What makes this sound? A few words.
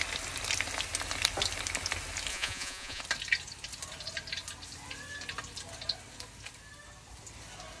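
sizzle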